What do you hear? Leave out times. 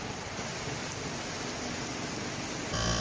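Steady rain falling on a wet street.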